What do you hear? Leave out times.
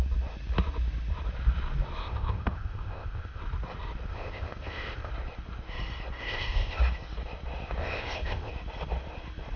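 Low, uneven rumble of a car driving slowly along a winding road, picked up by an action camera mounted outside on the car.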